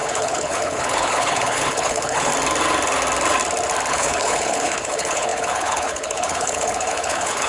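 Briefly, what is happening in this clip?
Bernina longarm quilting machine stitching steadily, its needle going up and down in a rapid, even rhythm as it free-motion quilts through the quilt layers.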